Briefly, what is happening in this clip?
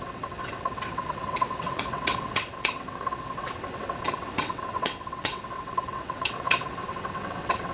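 Light hammer taps on hot iron, closing the letter opener's forged loop around a glass marble seated over the anvil's pritchel hole: short, sharp, irregular clicks.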